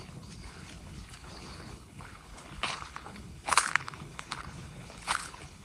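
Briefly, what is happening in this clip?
Footsteps and scuffs on a narrow paved path, faint and irregular, with a scattering of short sharp clicks over a low outdoor rumble.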